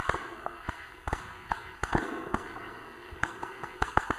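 A 200-shot consumer firework cake firing: a rapid, irregular string of sharp pops, several a second.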